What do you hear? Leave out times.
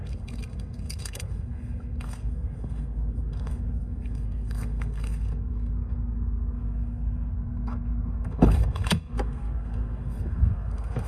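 Keys and a key fob jangling on their ring as they are handled, with a few light clicks.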